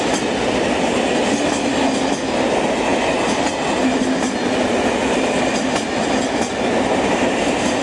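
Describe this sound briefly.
Train rolling along the rails with a steady running noise.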